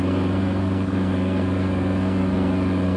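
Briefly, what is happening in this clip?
Vehicle engine running steadily from inside the cabin while driving on a snow-covered road, with its pitch drifting slightly as the speed changes, over a hiss of road noise.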